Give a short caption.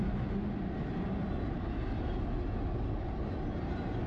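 BNSF freight train rolling past, a steady rumble of wheels on rail that doesn't let up.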